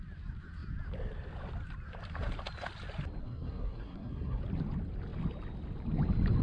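Water lapping and splashing against a fishing kayak's hull, with wind rumbling on the microphone. A few light clicks sound in the first half, and the rumble swells louder near the end.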